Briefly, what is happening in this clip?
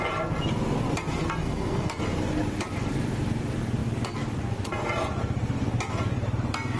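Two metal spatulas clanging and scraping on a large flat tawa griddle as chicken liver and gizzards are tossed and fried down in masala, an irregular clatter of metal strikes with brief ringing. A steady low hum runs underneath.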